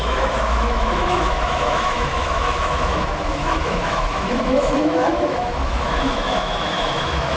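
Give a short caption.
Steady low rumble and background noise of the room, with no voice, picked up while the lecture's microphone has cut out.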